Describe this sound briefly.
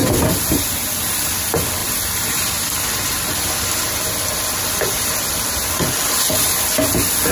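Boneless chicken pieces sizzling in hot fat in a nonstick frying pan while a slotted wooden spatula stirs and scrapes them.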